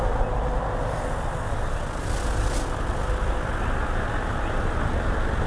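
Steady, loud rushing background noise with a low rumble and a faint steady tone in it, unchanging throughout, with no single event standing out.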